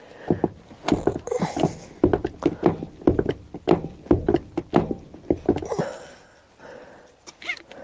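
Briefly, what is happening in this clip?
Handheld hydraulic lug crimper being pumped to crimp a lug onto a power cable.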